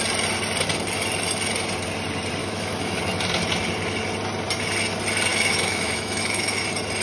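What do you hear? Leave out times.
Floor-mounted electric wood lathe spinning a wooden handle blank while a hand chisel cuts into it: continuous scraping of the tool on the turning wood over a steady motor hum.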